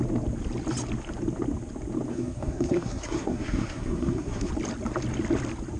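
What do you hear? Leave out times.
Water slapping and lapping against a kayak hull as it rides a light chop, with irregular small splashes, under steady wind buffeting the microphone.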